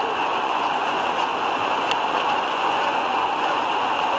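Heavy rain falling steadily, a loud, even hiss with no break.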